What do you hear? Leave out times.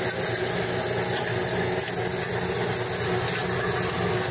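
A small gold ore milling plant running steadily: a continuous mechanical hum from its motors and drives, with water and slurry running through the spiral classifier.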